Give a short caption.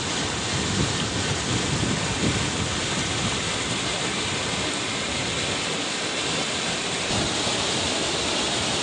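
Muddy floodwater rushing steadily down a swollen stream channel, with a few soft gusts of wind on the microphone.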